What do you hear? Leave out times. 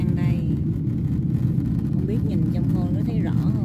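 Airliner cabin noise during descent: a steady low rumble of engines and airflow, with faint voices heard over it at times.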